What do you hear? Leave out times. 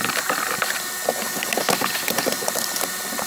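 Vacuum cleaner running, its nozzle worked over a carpeted car cargo floor.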